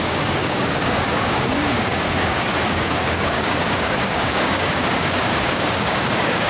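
Mountain stream cascading over rocks in small waterfalls: a steady rushing of water that grows slightly louder.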